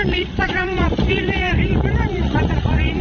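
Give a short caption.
Tractor's diesel engine running under load as its front loader lifts and dumps a bucket of manure.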